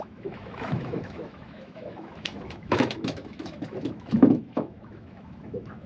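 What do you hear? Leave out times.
Handling noises aboard a small fishing boat as a fish caught on mackerel feathers is brought in.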